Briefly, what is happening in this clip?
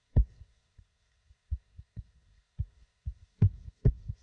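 Irregular dull taps and knocks of fingertips on a phone's touchscreen while drawing, picked up by the phone's own microphone, some with a faint rubbing hiss of strokes across the glass. They come in small quick clusters.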